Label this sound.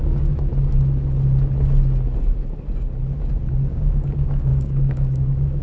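vehicle engine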